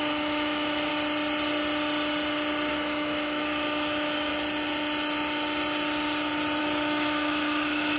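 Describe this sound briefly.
Hydraulic power unit of a vertical clothes baler running with a steady hum.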